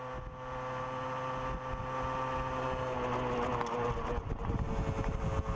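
Motorcycle engine running at a steady speed, fading in and growing louder, its pitch dipping slightly about three and a half seconds in. A low rumble of wind and road noise builds beneath it in the second half.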